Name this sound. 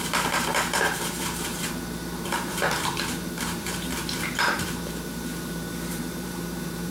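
clinking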